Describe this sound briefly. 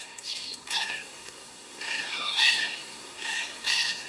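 A flock of birds calling.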